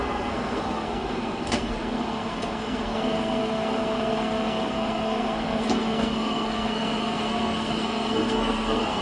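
TYM 754 tractor's diesel engine running steadily while the front-loader grapple picks up a log, with a high whine over the engine and two sharp clicks, one about two seconds in and one about six seconds in.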